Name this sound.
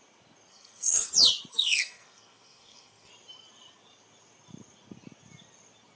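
squirrel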